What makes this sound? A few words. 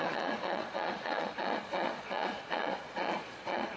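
model locomotive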